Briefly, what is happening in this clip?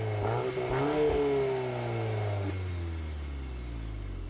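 VW Golf 8 R's turbocharged 2.0-litre four-cylinder, through an Akrapovic exhaust, being revved while stationary.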